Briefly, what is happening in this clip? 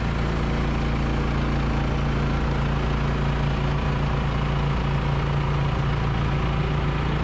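Woodland Mills HM122 bandsaw mill running steadily, its gas engine driving the band blade through a log cant.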